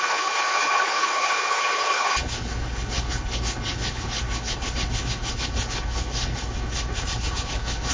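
A steady high whine that stops abruptly about two and a half seconds in. Then irregular scrubbing strokes of crumpled aluminium foil rubbed with water on chrome bicycle parts, scouring off rust, over a low hum.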